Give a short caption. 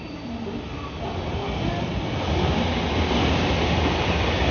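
A JR Central 383 series electric multiple unit passing through the station at speed.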